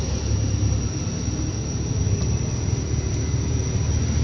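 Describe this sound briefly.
Steady, high-pitched drone of insects, with a low rumble underneath.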